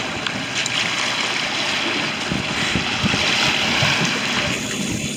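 Wind blowing across the microphone over choppy sea water washing around a small boat, with gusts buffeting the microphone more heavily from about halfway.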